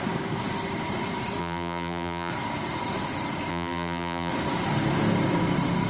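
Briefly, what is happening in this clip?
Steady background noise of street traffic.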